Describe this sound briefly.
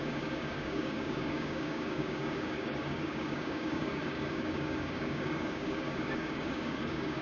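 Steady hum and hiss of a running fan.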